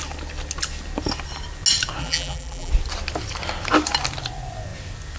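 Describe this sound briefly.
A person eating, chewing, with a few sharp clinks of a metal spoon against ceramic plates.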